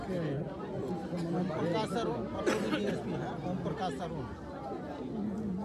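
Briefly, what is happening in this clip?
Several people talking at once around the microphone: crowd chatter with overlapping voices.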